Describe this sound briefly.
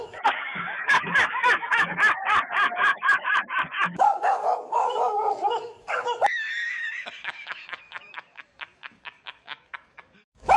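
Recorded dog barking played loudly through a portable speaker.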